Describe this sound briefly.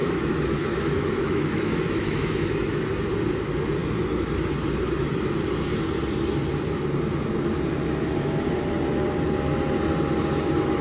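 Steady low engine rumble.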